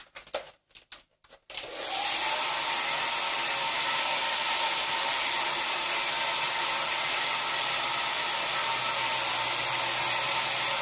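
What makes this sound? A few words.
hair dryer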